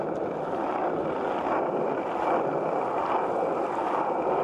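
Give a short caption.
Skateboard wheels rolling on wet asphalt: a loud, steady rumbling hiss.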